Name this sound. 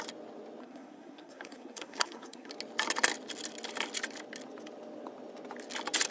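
engine parts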